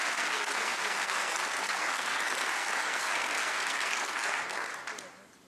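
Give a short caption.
Sustained applause from a large audience, dense and steady without a break.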